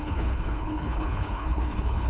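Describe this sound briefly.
Motorcycle riding at speed, its engine running steadily under heavy wind rush and road rumble.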